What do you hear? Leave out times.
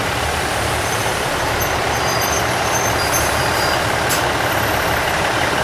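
Six-car KiHa 85 series diesel railcar train drawing slowly alongside the platform, its Cummins diesel engines running with a low hum under the rumble of wheels on rail, growing louder as it comes close.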